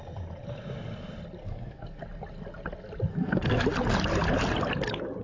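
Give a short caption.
Scuba diver breathing through a regulator underwater.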